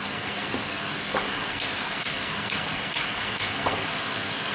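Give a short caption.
Spaghetti sizzling in a sauce in a frying pan as they are stirred and turned with metal tongs, which click against the pan now and then.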